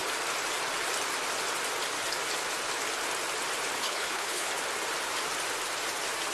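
Steady, faint rain: an even hiss of falling rain with scattered small drop ticks.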